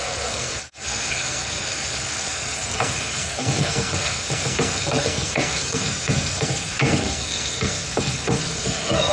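Boiled corn kernels sizzling in olive oil in a kadai, stirred with a wooden spatula. From about three seconds in the spatula gives irregular taps and scrapes against the pan.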